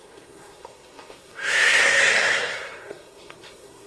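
One audible exhale by a person, a smooth rush of breath about a second and a half long that begins about one and a half seconds in and fades out.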